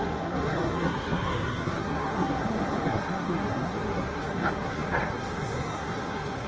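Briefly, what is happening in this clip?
Road traffic heard while riding a motorbike: steady rumble of engines, tyres and wind, with a few short, faint horn toots from the surrounding scooters and cars.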